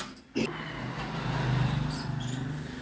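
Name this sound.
vehicle engine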